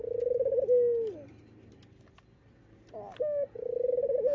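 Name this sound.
dove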